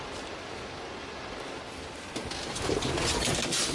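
Sisu off-road truck driving over rough, stepped terrain, heard from inside the cab: a steady engine and drivetrain rumble. About three seconds in there is a louder stretch of knocking and clattering as the truck goes over the obstacle.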